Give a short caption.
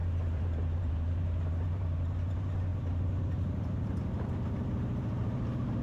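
4x4 wrecker's engine running under load as it tows a buggy on its hook, the note climbing slowly.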